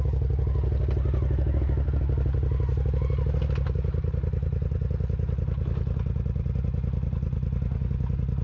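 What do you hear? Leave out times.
Side-by-side UTV engine running steadily, with a few knocks and rattles from the vehicle as it goes over rough ground.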